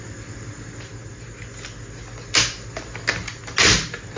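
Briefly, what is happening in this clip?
Hard plastic clicks and knocks as toner cartridges are unlatched and pulled out of their drum units and set down. There are a handful of sharp clacks at uneven intervals.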